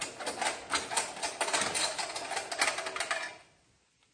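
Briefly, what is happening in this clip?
Steel wheel-clamp parking boot being fitted to a trailer tire.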